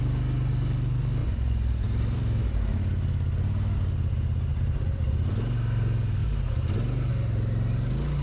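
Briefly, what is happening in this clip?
Vehicle engine running continuously under load, its pitch stepping up and down with throttle and gear changes.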